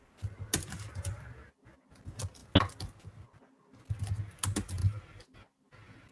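Computer keyboard typing: three short, irregular clusters of keystrokes with brief pauses between them, one keystroke about two and a half seconds in louder than the rest.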